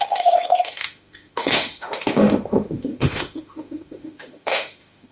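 Blackberry drink flavouring poured into a glass pitcher of limeade: liquid splashing and dripping in a series of short bursts, with a few clicks and knocks.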